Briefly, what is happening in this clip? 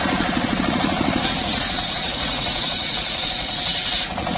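Large engine-driven circular sawmill blade ripping mahogany boards into strips.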